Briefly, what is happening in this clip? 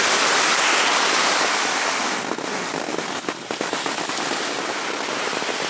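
Skis scraping and sliding over hard-packed groomed snow during a run, mixed with wind rushing past the microphone.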